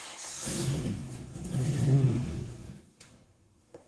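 GM LQ4 6.0-litre V8 starting cold and revved with a blip of the throttle, rising to a peak about two seconds in, then dying away a second later. A couple of light clicks follow.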